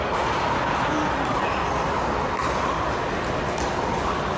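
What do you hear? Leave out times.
Pickleball paddles striking a plastic pickleball during a doubles rally.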